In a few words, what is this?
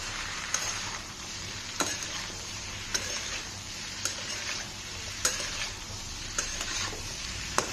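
stirring pan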